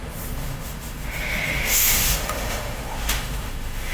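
Pencil scratching on paper in long strokes ruled along a plastic ruler: one stroke about a second in and another starting near the end, with a small tick in between.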